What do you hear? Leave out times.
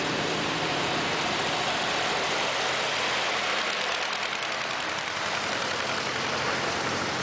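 Farm tractor engines running as a line of tractors drives past.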